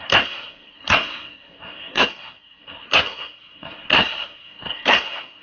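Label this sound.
pistol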